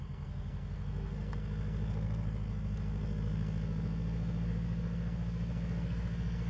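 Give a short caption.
Single-engine bush plane's piston engine and propeller running as the plane taxis over the strip.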